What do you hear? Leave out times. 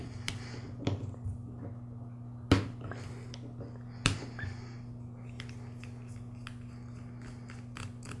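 Scattered light clicks and ticks of a screwdriver working a small screw out of a two-cycle trimmer carburetor's throttle body, the metal parts shifting in the hand, over a steady low hum.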